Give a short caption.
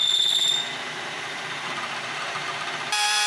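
An end mill in a vertical milling machine cutting quarter-inch steel plate: a steady grinding cut with a high-pitched squeal.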